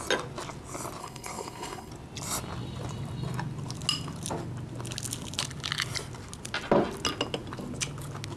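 Chewing and crunching of food close to the microphone, with scattered small crackles and clicks and two sharper knocks, about three and a half and six and a half seconds in.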